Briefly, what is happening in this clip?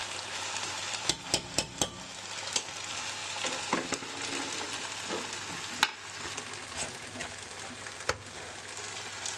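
Steady sizzling from the biryani pot.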